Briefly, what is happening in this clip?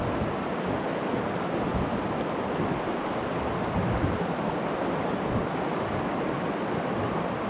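Shallow river rapids rushing steadily over a rocky riffle, a constant even hiss of moving water.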